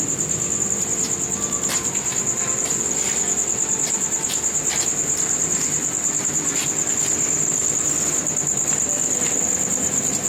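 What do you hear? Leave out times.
Crickets trilling, a steady high-pitched note without a break.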